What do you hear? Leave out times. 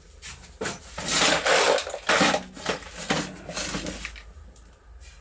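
Small metal window-handle parts knock and clatter as they are handled.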